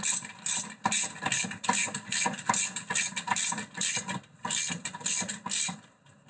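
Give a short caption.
Hand brush scrubbing the grimy hub of a front brake disc and hub assembly held in a vise, cleaning off old dirt.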